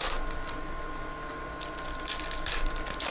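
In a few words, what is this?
card pack wrapper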